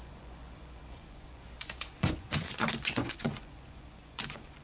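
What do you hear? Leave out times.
Night insects such as crickets chirring as one steady high-pitched tone over a low rumble.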